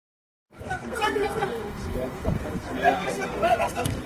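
Silence, then about a second in the match sound cuts in: indistinct voices of players and people at the pitch side calling and chattering over a football match, with a single sharp thud about two and a half seconds in.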